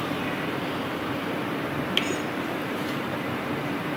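Steady low hum and hiss of room and machine noise, with a single short click about two seconds in.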